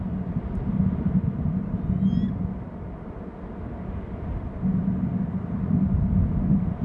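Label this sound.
wind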